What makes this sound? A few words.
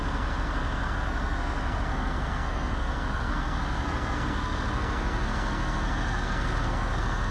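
boat engine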